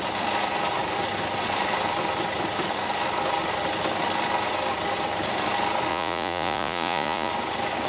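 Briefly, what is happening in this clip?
Myford lathe running, spinning a milling cutter in its headstock chuck that cuts a quick-change tool holder held in a vertical milling slide, fed slowly by hand. A steady mechanical hum and whine.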